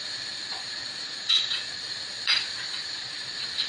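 Metal spoon clicking against a small glass dish of lemon juice while lemon seeds are fished out: a few sharp, separate clinks that ring briefly, about one every second or so.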